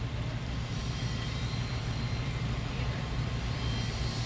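Large engine running steadily at idle, a constant low drone.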